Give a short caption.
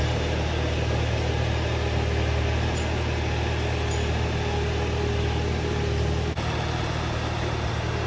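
Bobcat T590 compact track loader's diesel engine running steadily.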